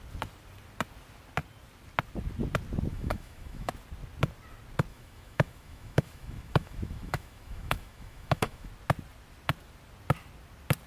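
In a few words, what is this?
clicks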